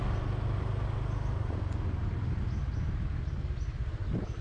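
Motorbike engine running steadily while riding, with wind and road noise; the engine note eases off near the end.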